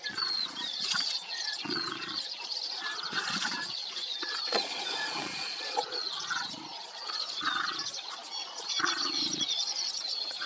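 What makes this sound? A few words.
lion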